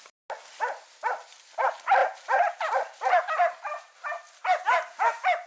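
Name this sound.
dog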